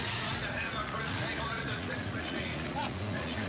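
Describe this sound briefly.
Engines of hobby stock race cars running as they circle a dirt oval, a steady drone with a few louder rushes as cars pass. Crowd voices chatter over it.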